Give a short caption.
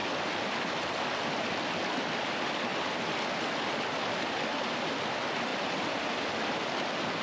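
Shallow creek rushing over rocks in fast white-water riffles: a steady, unbroken rush of water.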